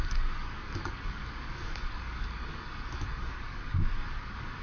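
A few separate computer mouse clicks, about a second apart, over a low steady background hum.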